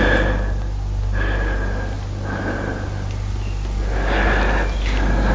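A person's breathing close to the microphone, swelling and fading every second or two, over a steady low electrical hum.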